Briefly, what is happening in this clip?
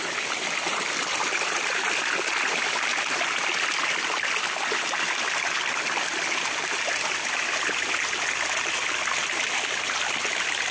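Shallow rocky stream rushing and splashing over stones in small cascades, close to the microphone.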